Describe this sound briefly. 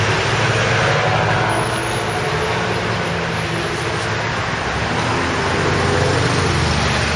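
Road traffic: vehicle engines running and passing by, the sound swelling and fading several times.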